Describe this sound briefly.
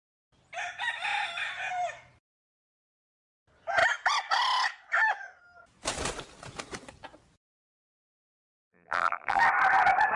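Domestic rooster crowing: three separate calls.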